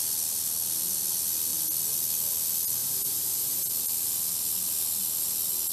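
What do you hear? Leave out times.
1.5 kW handheld laser welding torch running a weld on stainless steel against copper.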